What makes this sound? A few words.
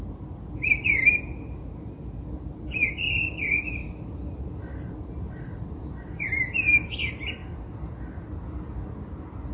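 bird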